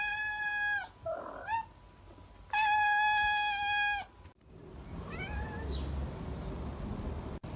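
A cat meowing twice: two long drawn-out meows held at a steady pitch, about three seconds apart, with a short squeaky call between them. About four and a half seconds in they give way to a faint outdoor background with a few short high chirps.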